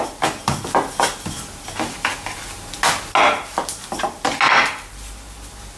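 Wooden rolling pin rolling out a bun wrapper on a wooden tabletop: a quick series of sharp clacks and knocks as the pin is pushed back and forth. It stops about four and a half seconds in.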